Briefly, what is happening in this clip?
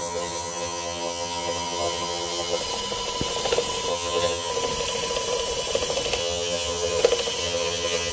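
Small electric motor and gearing of a homemade LEGO-compatible monorail engine, run on a 9 V battery, whining steadily with a light rattle as it travels along the plastic monorail track. A few short clicks come through.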